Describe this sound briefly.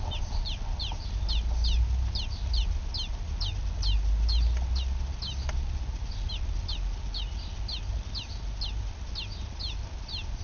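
A Eurasian blackbird nestling peeps from under its brooding mother.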